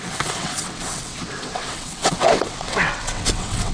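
A golf club swung at a ball off grass: one short, sharp strike about two and a half seconds in, with a brief grunt. A few faint clicks follow.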